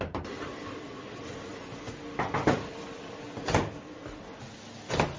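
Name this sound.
machine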